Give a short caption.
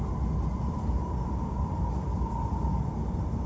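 Cabin of a moving Hokuriku Shinkansen (E7 series) bullet train: a steady low rumble of the running train.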